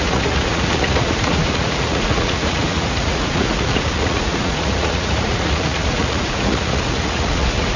Sound effects > Natural elements and explosions
Rain hitting car
Light rain hits a car.
rain, weather